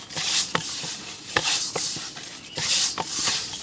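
Hands kneading and squeezing avocado-and-flour dumpling dough in a stainless steel bowl: repeated squishing and rubbing strokes with sharp taps among them.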